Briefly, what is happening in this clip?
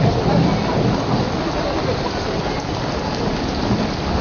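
Steady heavy rain falling on pavement and foliage.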